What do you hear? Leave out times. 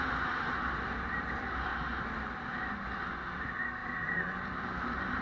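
Two-stroke snowmobile engine running at trail-riding speed, heard from the rider's seat with the hiss of the sled moving over snow.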